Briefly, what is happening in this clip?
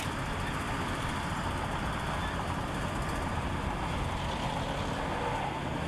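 Crawler bulldozer's diesel engine running steadily under load as the blade pushes soil.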